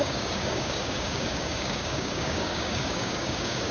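Steady rush of churning white water in a river-rapids ride channel.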